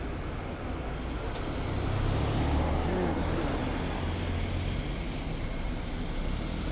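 Street traffic: a motor vehicle passes close by, its engine and tyre noise swelling about one and a half to two and a half seconds in and fading away over the next few seconds.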